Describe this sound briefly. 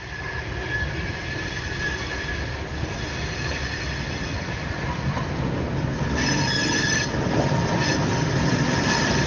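2M62UM twin-section diesel locomotive hauling a freight train, its diesel engines running with a low rumble that grows louder as it approaches.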